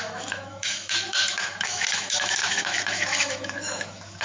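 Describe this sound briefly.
Steel spoon stirring a thick honey mixture in a small stainless steel cup, with rapid clinks and scrapes against the metal sides.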